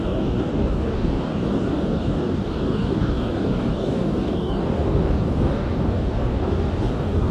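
Ocean surf washing on a sandy beach, with wind buffeting the microphone: a steady rush with no distinct events.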